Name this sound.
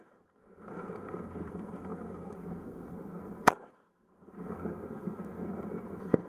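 revolver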